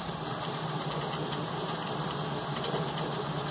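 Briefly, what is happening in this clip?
DIY 3D printer running a print: its stepper motors whine in short tones that shift in pitch as the print head moves, over a steady mechanical whir.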